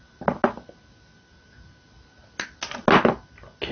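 Hands handling a Milwaukee M12 battery pack's plastic housing and wiring: a couple of soft clicks about half a second in, then a cluster of sharp plastic clicks and knocks a little before three seconds in, with more near the end.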